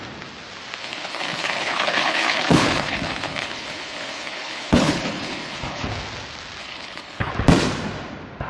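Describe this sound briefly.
Fireworks display.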